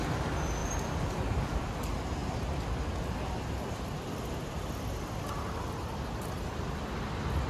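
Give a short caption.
City street traffic noise: a steady rumble of cars passing.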